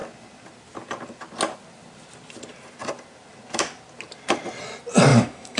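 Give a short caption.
Scattered light metal clicks and knocks from the base of a Frankford Arsenal M-Press coaxial reloading press as it is wiggled by hand to seat its pins and washers.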